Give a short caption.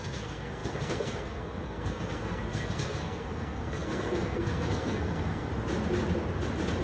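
Two-car railcar pulling away through the station, a steady low rumble with its wheels clicking over the rail joints.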